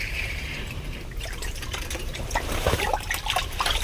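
Water splashing and dripping as a bluegill is pulled up out of an ice-fishing hole. A spinning reel is cranked just before, and there is one sharp knock about three seconds in.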